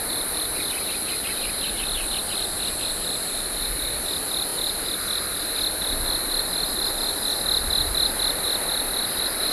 Shilin District, Taipei - early in the morning
Early in the morning, River bank, Sony PCM D50 + Soundman OKM II
23 June, ~06:00